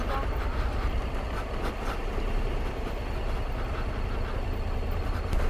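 Steady rumble of a motorcycle being ridden slowly: engine and wind noise on the rider's microphone.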